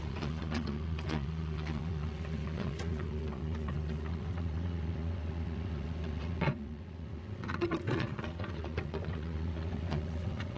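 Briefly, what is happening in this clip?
A Cat 304 mini excavator's diesel engine runs steadily under hydraulic load while its bucket digs a trench. Irregular clanks and scrapes come from the bucket and soil throughout.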